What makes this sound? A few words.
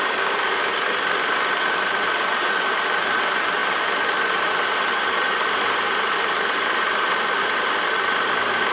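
drone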